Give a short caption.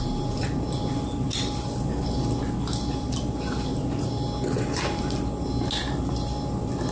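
A person eating close to the microphone.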